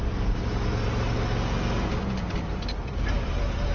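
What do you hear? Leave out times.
Ford F750 grain truck's engine running steadily as the truck drives on the road.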